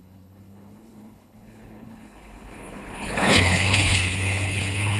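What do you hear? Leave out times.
Rally truck's engine running hard as it drives past at speed, with dust and tyre noise. After an abrupt cut comes engine sound that rises and falls in pitch as it revs.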